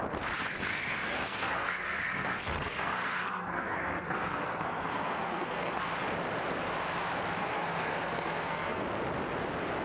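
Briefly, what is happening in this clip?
Tricopter's electric motors and propellers buzzing, heard from the onboard camera under a steady loud rush of wind on the microphone.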